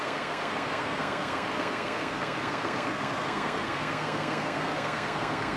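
Britânia Mega Turbo 40 pedestal fan (130 W) running at top speed: a loud, steady rush of air with a faint hum, about 76 dB on a sound meter. It is noisier than its rival while moving less air, which the owner puts down to its nearly straight blades.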